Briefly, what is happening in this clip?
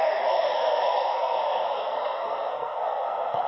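Passenger train passing close at speed: a steady rush of wheels on rails that grows louder as it goes by.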